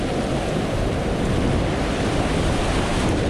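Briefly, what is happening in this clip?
Roar of big whitewater rapids on the Tallulah River at a high-water release, heard close from a kayak running them.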